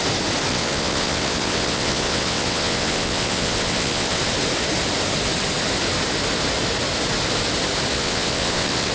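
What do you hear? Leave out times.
Waterfall pouring into its plunge pool.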